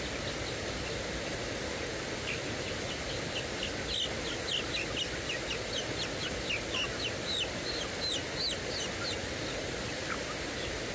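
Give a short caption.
Young chickens peeping.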